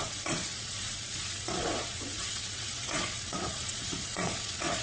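Sliced onions sizzling steadily in hot oil as they are lightly sautéed, with a spatula scraping and knocking against the pan in irregular clicks while they are stirred.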